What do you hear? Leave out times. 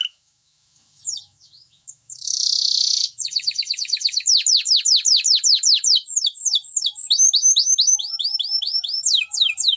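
Domestic canary singing: fast trills of repeated sweeping notes broken by buzzy rolls.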